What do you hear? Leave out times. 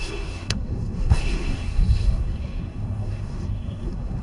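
Baitcasting reel working.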